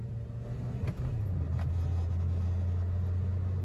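Maruti Suzuki Wagon R's three-cylinder petrol engine pulling hard under full-throttle acceleration, heard from inside the cabin as a loud, steady low drone with road rumble. The drone dips briefly about a second in, then carries on at a slightly lower pitch.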